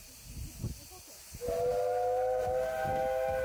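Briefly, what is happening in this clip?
Whistle of a 15-inch-gauge Ravenglass and Eskdale Railway steam locomotive.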